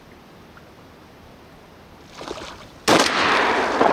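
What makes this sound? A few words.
shotgun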